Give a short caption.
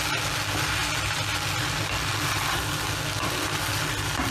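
Aviyal vegetables and ground coconut sizzling softly in a non-stick pan over a small flame while a wooden spatula stirs them, with a handful of sharp taps of the spatula against the pan.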